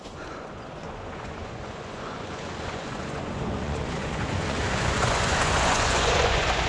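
A pickup truck driving up along a gravel road and pulling to a stop: engine rumble and tyre noise on gravel growing louder over several seconds, loudest about five and a half seconds in.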